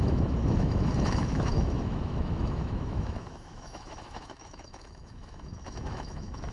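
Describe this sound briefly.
Haro hardtail mountain bike clattering and its tyres crunching over a rough dirt trail on a fast descent, with wind rushing over the microphone.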